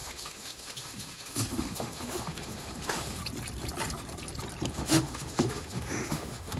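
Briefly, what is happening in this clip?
A row of goat kids sucking and slurping milk from bottles on a rack feeder: a continuous wet smacking and gulping made of many quick clicks.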